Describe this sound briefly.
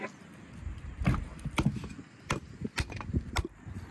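Raw lamb being chopped on a wooden cutting board.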